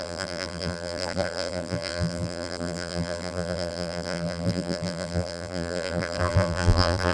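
Underwater sound picked up by a submerged camera: a steady engine-like hum with constant fine crackling clicks. In the last couple of seconds heavier low thumps and water movement come in.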